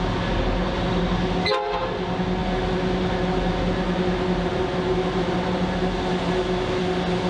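Two VL-class diesel-electric locomotives hauling a freight train past, their engines running with a steady drone. A brief horn blast about one and a half seconds in.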